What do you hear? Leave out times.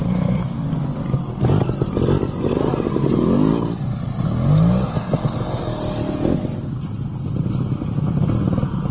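Trials motorcycle engines running at low revs as the bikes pick their way over rough ground.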